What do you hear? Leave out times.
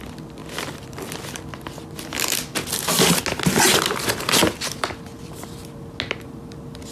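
Plastic and foil food packets and a plastic mailer bag crinkling as they are handled, in several bursts with quieter gaps between.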